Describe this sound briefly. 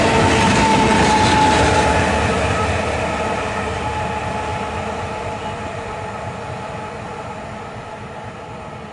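Koleje Małopolskie EN76 (PESA Elf) electric multiple unit passing along the platform.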